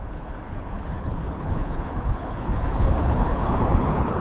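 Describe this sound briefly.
Street traffic: a vehicle passing close.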